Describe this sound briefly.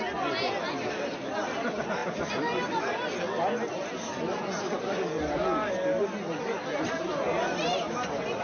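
Dense chatter of a large crowd of diners, many voices talking at once at a steady level.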